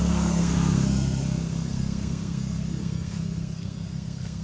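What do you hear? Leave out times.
A motor vehicle's engine passing by.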